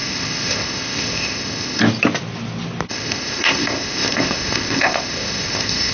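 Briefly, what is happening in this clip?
Sharp clicks, knocks and rustles of hands working thick insulated cable through a microwave-oven transformer core on a wooden workbench, fitting the heavy-cable winding that makes it a spot welder.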